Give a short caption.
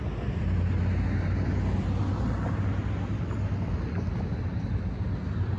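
Road traffic driving past, several cars and trucks one after another, each swelling and fading as it goes by, over a steady low rumble and some wind on the microphone.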